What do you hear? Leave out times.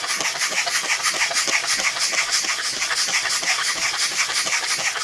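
Plastic model-kit dormer piece rubbed back and forth on a sheet of sandpaper in quick, even strokes, a steady scraping: its edges being ground down flat.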